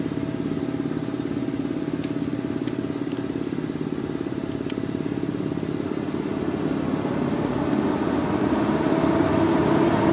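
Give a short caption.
EU07 electric locomotive hauling a passenger train past the platform.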